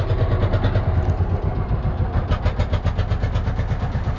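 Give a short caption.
A wooden river boat's engine running steadily under way, a loud continuous drone, with the wake splashing along the hull.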